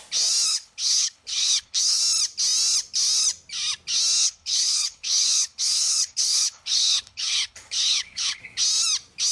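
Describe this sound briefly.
Young long-tailed shrike (cendet) giving its begging 'loloan' call.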